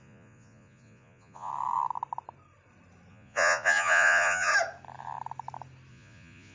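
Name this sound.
rooster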